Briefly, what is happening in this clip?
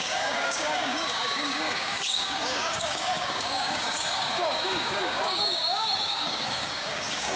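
Indoor basketball game sounds: a basketball bouncing and sneakers squeaking on the court, with high squeaks recurring throughout. Many indistinct voices of players and onlookers echo in a large hall.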